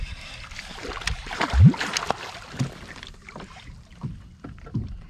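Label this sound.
kayak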